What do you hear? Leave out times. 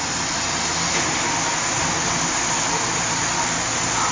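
Interior of a Nagoya Municipal Subway 3000 series train car running between stations.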